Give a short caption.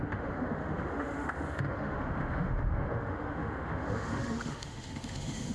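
Underwater ambient noise picked up by a diving camera: a steady low rumble with water gurgling and hiss.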